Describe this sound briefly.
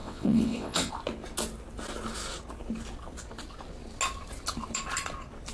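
Close-miked eating sounds of someone chewing and sucking fruit: irregular wet smacks and sharp lip and tongue clicks as fingers are licked.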